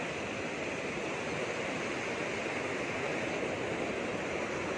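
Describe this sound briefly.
Floodwater rushing steadily out of an open spillway gate of the Nagarjuna Sagar dam: a continuous, even sound of water pouring down the concrete spillway as the dam releases flood discharge.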